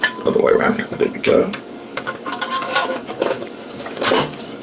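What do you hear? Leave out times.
Thin aluminium shield cover being worked into place inside an opened Agilent E4419B power meter's metal chassis: a run of irregular metallic clicks, scrapes and rattles.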